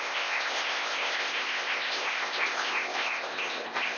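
An audience of schoolchildren applauding: dense, steady clapping that starts to thin into separate claps near the end.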